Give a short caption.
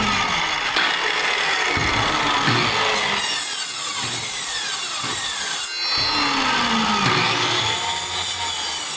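Porter-Cable circular saw cutting through OSB, the motor's whine dipping and recovering under load.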